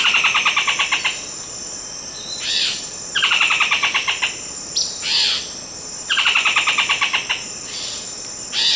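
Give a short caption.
Buff-throated foliage-gleaner singing.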